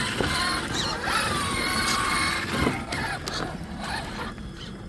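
Axial SCX6 Honcho RC crawler's electric motor and gear drivetrain whining, the pitch rising and falling, with a sharp knock at the start and another about three seconds in. It grows quieter near the end.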